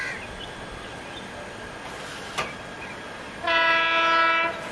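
Train horn sounding one blast of just over a second, several tones together, about three and a half seconds in. Under it runs the steady running noise of the train being ridden in.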